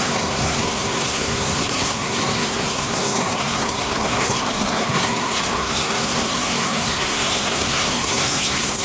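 Handheld bathtub shower head running steadily, water spraying onto a wet dog's coat and splashing into the tub.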